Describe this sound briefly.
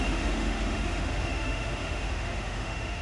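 Norfolk Southern diesel freight train, led by a GE Dash 9-40CW and an EMD SD50 locomotive, approaching and passing close by while picking up speed.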